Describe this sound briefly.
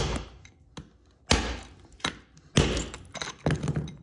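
Steel bar driven down into a clay-graphite crucible, breaking up the hardened green glass slag over a cooled wootz steel ingot.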